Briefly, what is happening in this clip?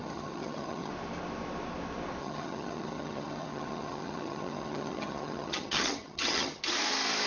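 Cordless drill boring a drain hole up through the sheet-metal base pan of a window air conditioner, enlarging a pilot hole with a larger bit.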